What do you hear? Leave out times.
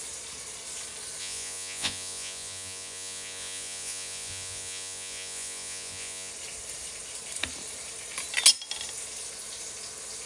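Chef's knife chopping green onions on a plastic cutting board.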